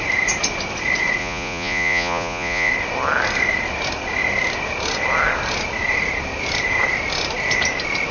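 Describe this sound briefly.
Pond chorus of crickets and frogs. Crickets chirp steadily in an even, rapid pulse.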